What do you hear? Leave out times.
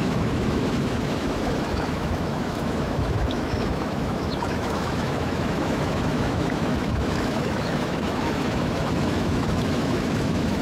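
Steady wash of water against a rocky shoreline, with a low rumble underneath and a few faint ticks.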